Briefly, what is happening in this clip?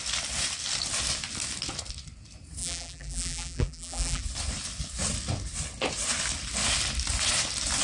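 Straw hand broom sweeping dry, dusty ground strewn with gravel, in repeated brisk scratchy strokes.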